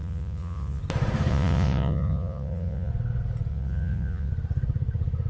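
Motorcycle engine running at low riding speed, a steady, rapid low thudding, heard from a helmet-mounted camera. About a second in, a sudden hiss starts and dies away after about a second.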